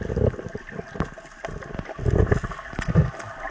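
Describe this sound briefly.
Muffled underwater noise.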